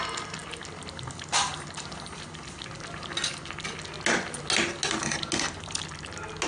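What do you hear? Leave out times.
Flat metal spatula stirring thick chicken curry in an aluminium pressure cooker pot, with irregular scrapes and knocks of metal on the pot and wet sounds from the gravy, over a low steady hum.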